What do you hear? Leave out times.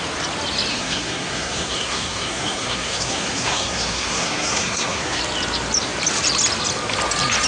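Small birds chirping in quick, repeated short notes over a steady outdoor background noise.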